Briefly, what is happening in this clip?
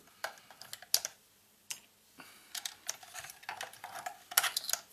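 Small metal tools and parts clicking and clinking against a Bakelite case during disassembly, in irregular sharp taps, some with a brief metallic ring.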